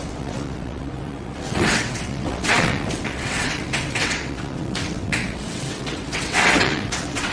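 Handling noises from a leg stretch on a padded massage table: several brief rustles and light knocks as the client's leg and body shift on the table and the gloved hands grip and press, the loudest about one and a half, two and a half and six and a half seconds in.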